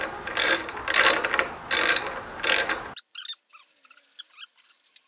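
Socket wrench ratchet clicking in about five quick back-and-forth strokes as a nut on a lawn mower carburetor is tightened. It stops about three seconds in, leaving only a few faint ticks.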